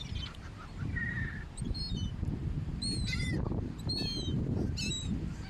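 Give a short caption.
Gulls calling close by: scattered harsh, yelping calls.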